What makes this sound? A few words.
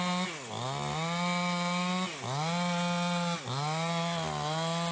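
chainsaw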